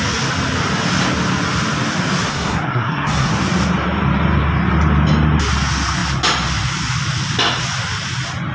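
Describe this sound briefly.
Gravity-feed paint spray gun spraying a car body panel: a steady hiss of compressed air and atomised paint, cut off briefly several times as the trigger is let go between passes.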